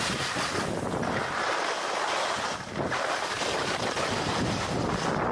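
Wind rushing over a camera microphone, swelling and easing every second or so.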